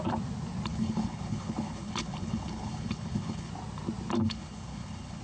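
A few short, sharp clicks and knocks over a low steady hum, the loudest knock about four seconds in.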